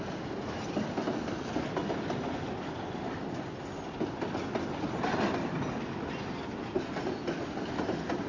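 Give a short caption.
Freight train of boxcars rolling past close by: a steady rumble with the clickety-clack of the wheels over rail joints and scattered short knocks.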